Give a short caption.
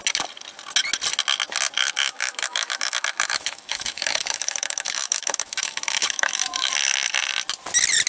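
Hand tools scraping and chipping at the bitumen coating on a 1981 Rover SD1's steel floor pan: a dense, irregular run of scrapes and clicks.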